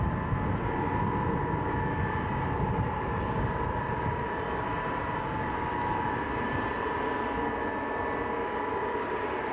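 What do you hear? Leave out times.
Tupolev Tu-154M's Soloviev D-30KU-154 turbofans running at taxi power: a steady, high-pitched jet whine with a constant tone over the rush of the exhaust.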